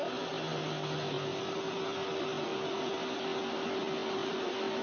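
A steady mechanical hum holding one constant tone over an even hiss, with a short lower drone about half a second in.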